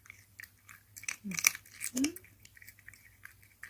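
A cat chewing chicken treats from a bowl: a steady run of small clicks and crunches. Two brief low voice sounds break in, one falling about one and a half seconds in, one rising just after two seconds.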